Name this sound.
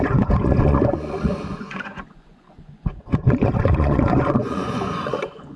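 water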